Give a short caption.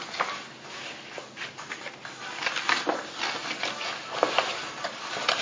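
Sheets of construction card being folded and pressed by hand, rustling and crinkling with scattered sharp crackles as the pop-up steps are pushed out.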